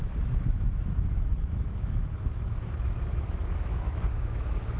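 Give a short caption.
International Harvester tractor's diesel engine running steadily under load as it pulls a JF manure spreader whose rear beaters are flinging manure.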